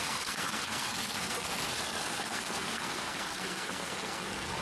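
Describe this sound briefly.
Water streaming down along or under a forest path, a steady rushing that slowly grows fainter.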